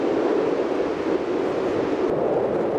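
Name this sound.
road noise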